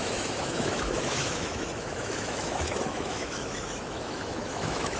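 Steady rush of wind and choppy water around a small boat on open water.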